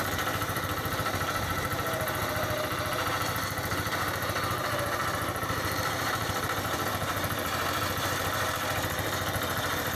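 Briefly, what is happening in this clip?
Kronos Quick two-wheel hand tractor's single-cylinder diesel engine running steadily under load, with a rapid even pulse, as it drives the rotary tiller through dry soil.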